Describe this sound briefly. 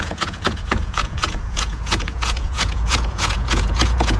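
Kitchen knife chopping onion, scallion and peppers on a wooden cutting board: a long run of quick, even knife strikes on the wood.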